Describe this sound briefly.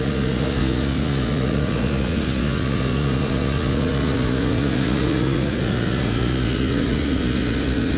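Ducati Panigale V4's V4 engine heard from onboard, pulling up through the revs and dropping back again and again as it accelerates, upshifts and eases off for bends.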